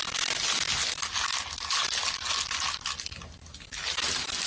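Thin disposable plastic gloves crinkling and rustling as hands work a soft dough in a bowl, in faint, irregular rustles.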